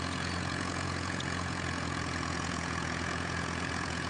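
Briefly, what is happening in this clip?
Vintage tractor engine running steadily under load as it pulls a mounted plow through sod.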